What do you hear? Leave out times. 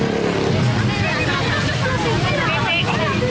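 Crowd of walkers chattering and calling out, many voices overlapping.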